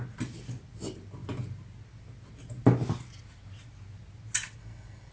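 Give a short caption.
Scattered clicks and knocks of a graphics card and its plastic fan shroud being handled and pressed into place, with a small screwdriver laid down on the desk.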